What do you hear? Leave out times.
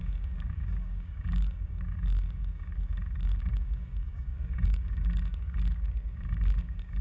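Wind buffeting the camera microphone on a moving cable car.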